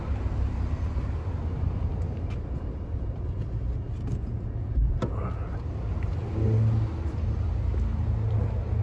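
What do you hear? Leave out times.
A car engine idling with a steady low hum.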